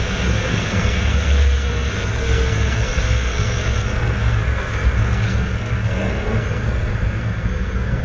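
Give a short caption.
Turbocharged 1JZ-GTE VVT-i straight-six of a mk3 Toyota Supra accelerating hard in a tunnel.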